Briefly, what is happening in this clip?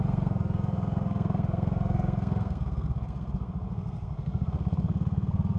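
Motorcycle engine running while riding uphill on an off-road track, its note rising and falling with the throttle.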